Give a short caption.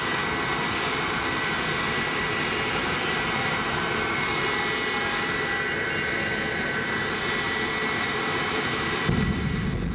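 General Electric J79 military jet engine inside a jet-powered ambulance, running loud and steady with a high whine over the noise.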